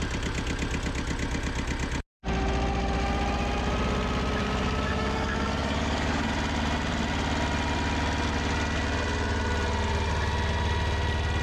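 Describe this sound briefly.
Small Kubota compact tractor's engine running steadily under load as it pulls a mounted plough through the field.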